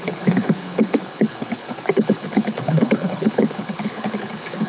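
Typing on a computer keyboard: an irregular run of keystroke clicks, several a second.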